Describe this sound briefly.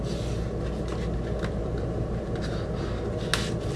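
Record packaging and paper inserts being handled: scattered light clicks and rustles.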